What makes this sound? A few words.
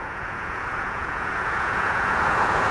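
vehicle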